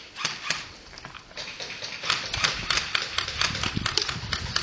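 Airsoft guns firing: a run of sharp clicking shots, a few scattered ones at first, then a fast string of about five or six a second from about halfway through.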